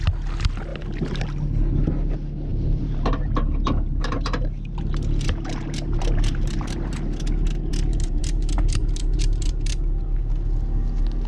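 A ratchet tow strap being cranked: a quick, even run of sharp ratchet clicks, about five or six a second, starting about halfway through and lasting about four seconds, after some scattered knocks of the strap gear being handled. A steady low engine hum runs underneath.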